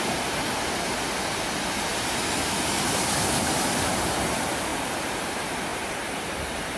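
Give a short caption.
Sea surf breaking on a shingle beach: a steady wash of waves.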